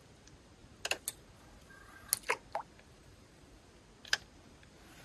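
About six short, sharp plastic-and-metal clicks and knocks, irregularly spaced, from hands working a fishing rod and reel.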